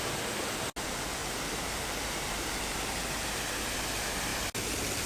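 Ornamental plaza fountains: water jets and a spout splashing into shallow pools, making a steady, loud rush of water. It breaks off for an instant twice.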